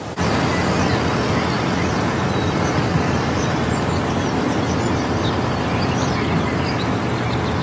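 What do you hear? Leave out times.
Open-country ambience.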